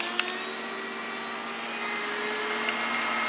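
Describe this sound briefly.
Radio-control Flyzone Acro-Wot aerobatic model plane in flight: its motor and propeller make a steady drone of several tones that glide up and down in pitch as it manoeuvres.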